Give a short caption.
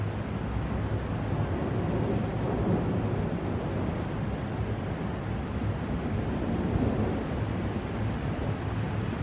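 Thunderstorm.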